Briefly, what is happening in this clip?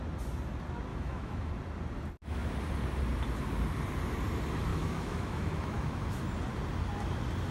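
City street traffic with MTA transit buses running past, their diesel engines rumbling low under the general road noise.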